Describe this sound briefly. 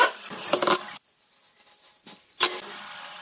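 Woodworking tools on pine.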